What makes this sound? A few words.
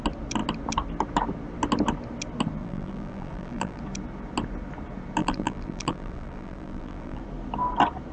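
keyboard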